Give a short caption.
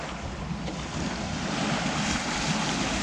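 Waves washing onto a sandy shore, with wind buffeting the microphone.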